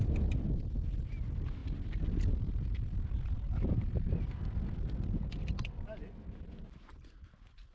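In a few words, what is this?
wind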